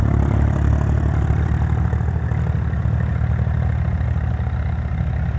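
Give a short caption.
Tractor diesel engines running steadily under load, pulling cultivators through dry soil.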